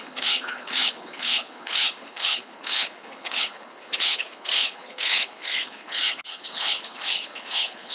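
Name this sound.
grackle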